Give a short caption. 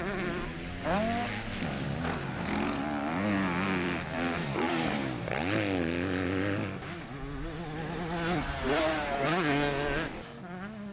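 Several motocross bikes racing, their engines revving up and down over and over as they pass. The engine notes overlap.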